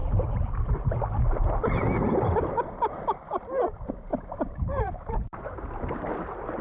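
Lake water splashing and gurgling around a paddleboard, with a heavy thump at the start and a busy run of bubbling sloshes in the middle. It becomes a steadier wash of water and wind after a cut about five seconds in.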